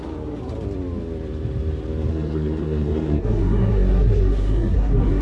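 Sportbike engine held at steady high revs during a wheelie. About halfway in the sound changes abruptly to another bike's engine, which dips and then revs up near the end.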